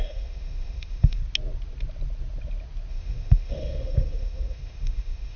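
Muffled underwater noise picked up by a submerged camera: a steady low rumble with two dull knocks, about a second in and midway, and faint gurgles.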